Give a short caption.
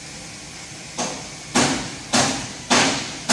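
A series of about fifteen sharp knocks, each ringing out briefly. One faint knock comes early.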